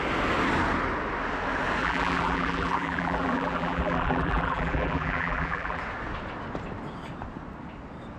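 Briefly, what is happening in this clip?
Road traffic: vehicles passing one after another, each swelling and fading over a steady low rumble.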